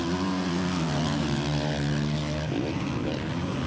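Motocross bike engines running at high revs, their pitch holding steady and then changing and sliding about two-thirds of the way through as the riders go over a jump.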